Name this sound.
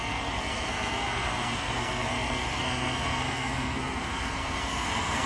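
truck engine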